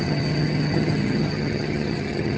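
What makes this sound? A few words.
traffic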